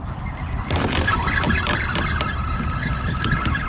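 A spinning reel being cranked to bring in line, with scattered clicks and knocks of rod handling against the kayak.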